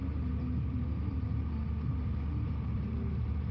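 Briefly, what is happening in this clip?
Car engine and road noise heard from inside the moving car's cabin: a steady rumble with a faint whine that drifts slowly in pitch.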